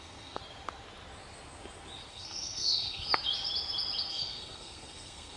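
Male blue-and-white flycatcher singing: one high, warbled phrase of quick notes starting a little over one and a half seconds in and lasting about two and a half seconds. A few faint sharp clicks, one of them in the middle of the phrase.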